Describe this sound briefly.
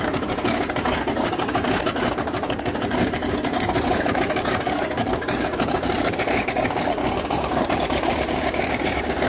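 Wright R-2600 Cyclone radial engine of a TBM-3E Avenger running on the ground with the propeller turning.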